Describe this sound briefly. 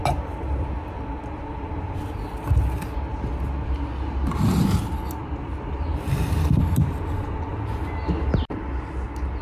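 A few light clinks and knocks of metal and glass as a glass French press of tea is handled and its plunger pressed down.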